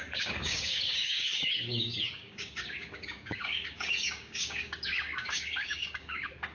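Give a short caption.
A flock of budgerigars chattering and squawking: dense, overlapping high chirps and squawks.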